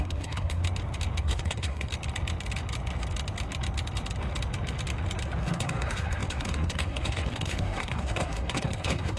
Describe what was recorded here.
wind wheel build of old bike parts, urban gardening area, (SD702, AT BP4025)